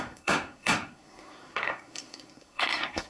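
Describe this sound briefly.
Hand hammer striking a hot steel bar over the edge of an anvil to bend it to 90 degrees.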